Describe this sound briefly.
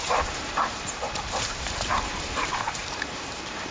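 Eight-week-old puppies playing in snow.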